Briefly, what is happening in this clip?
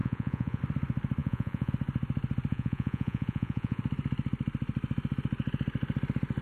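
A 2019 Husqvarna Svartpilen 401's single-cylinder engine idling steadily through a LeoVince aftermarket exhaust, an even, rapid run of exhaust pulses.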